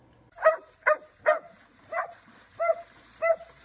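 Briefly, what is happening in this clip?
A dog barking repeatedly.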